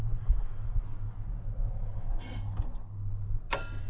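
Steady low rumble of wind on the microphone. There is a short rustle about two and a half seconds in, then a single sharp metal clank with brief ringing near the end as the tractor's steel hood is handled to be opened.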